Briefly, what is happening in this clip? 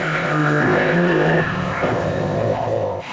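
Competition cars on a slalom course under hard acceleration, one after another: engines revving up through the gears, the pitch climbing and dropping back at each shift.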